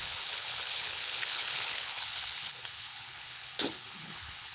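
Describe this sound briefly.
Chicken livers sizzling loudly in hot oil in a metal wok, stirred with a metal spatula that scrapes and clicks against the pan.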